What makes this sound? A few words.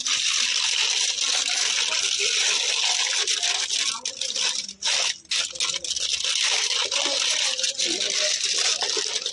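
aluminium foil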